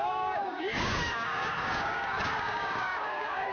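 A crowd of men shouting. About half a second in, the shouting swells into a loud roar of many voices at once.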